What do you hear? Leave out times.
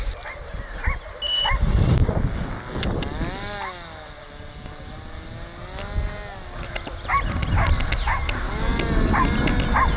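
Motor and propeller of a radio-controlled powered-parachute model running in flight, its pitch swinging up and down as it passes, with wind rumbling on the microphone.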